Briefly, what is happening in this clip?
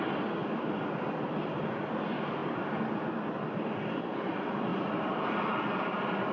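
Steady rushing noise of a Boeing 787-9 airliner's jet engines as it taxis slowly.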